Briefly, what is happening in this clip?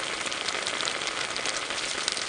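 Pan of Manila clams and cherry tomatoes steaming in broth, giving a steady sizzling hiss with many small crackles.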